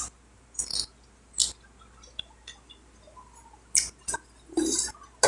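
Close-up eating sounds of a mouthful of watercress salad being chewed: a string of short, irregular mouth noises with quiet gaps between them.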